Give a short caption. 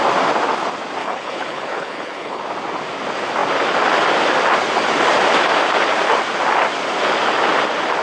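Airflow rushing over the microphone of a camera riding aboard a Multiplex EasyStar RC model plane in flight: a steady noisy rush that swells and fades several times.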